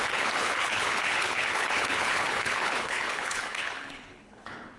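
Audience applauding in an auditorium, the clapping dying away about four seconds in, with a few last scattered claps near the end.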